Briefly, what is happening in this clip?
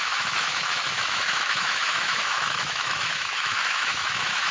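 A dense fireworks barrage with firecrackers going off at ground level.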